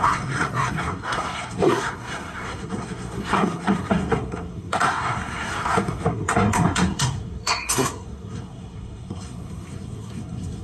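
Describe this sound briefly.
Metal spoon stirring and scraping along the bottom of a pan of simmering wine and tomato-paste sauce, with liquid sloshing and irregular scrapes and clicks of spoon on pan.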